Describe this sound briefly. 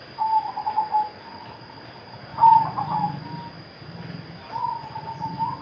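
Zebra dove (perkutut) cooing.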